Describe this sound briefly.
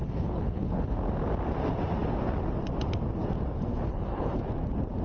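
Wind buffeting the microphone of a GoPro on a moving bicycle, a steady loud rumble.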